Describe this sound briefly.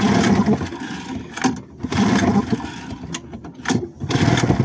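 Old two-cylinder outboard motor being pull-started again and again.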